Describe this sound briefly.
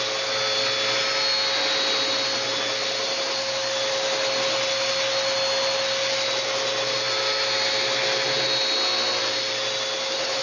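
Bosch 7.5-amp two-speed random orbital sander starting up.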